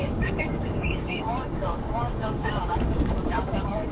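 Steady low rumble of a car's engine and road noise heard inside the cabin while driving, with a voice talking over it.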